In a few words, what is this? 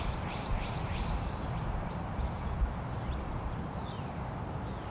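bird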